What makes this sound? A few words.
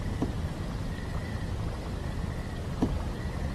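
fishing reel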